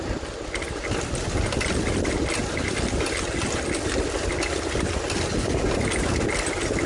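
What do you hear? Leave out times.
A bicycle being ridden: steady rolling noise from the tyres on the path, with scattered light rattles and clicks from the bike.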